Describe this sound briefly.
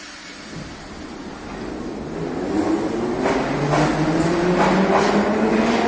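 Metro train pulling out of the station.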